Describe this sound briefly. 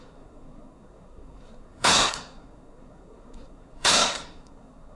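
CZ 75 P-07 Duty CO2 BB blowback pistol firing single shots.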